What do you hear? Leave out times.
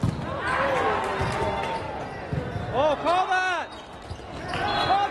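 A volleyball rally: sharp thuds of the ball being served and hit, over a steady murmur of voices.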